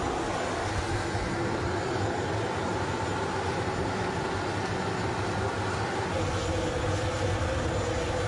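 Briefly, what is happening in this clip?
Steady roar of jet aircraft turbines running on the ground.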